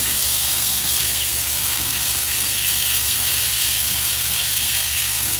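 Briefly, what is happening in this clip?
Pistol-grip garden hose nozzle spraying a steady hissing jet of water onto aquarium filter media, rinsing a filter sponge and carbon bags.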